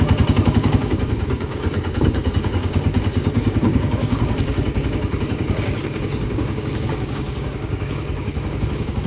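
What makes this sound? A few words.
engine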